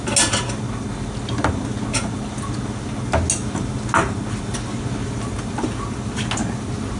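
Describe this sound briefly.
Metal kitchen tongs clicking and clinking against a clear plastic container as hard-boiled eggs are lifted into cold water. The clicks are scattered and light.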